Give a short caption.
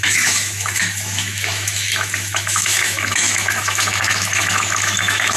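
Wooden spatula stirring a milky vegetable curry in a nonstick pan: soft wet scraping with scattered light knocks of the spatula against the pan, over a steady low hum.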